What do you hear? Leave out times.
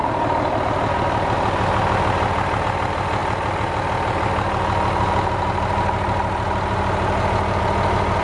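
The Cummins ISM 10.8 L inline-six diesel engine of a 2010 International 8600 semi truck running steadily, without revving.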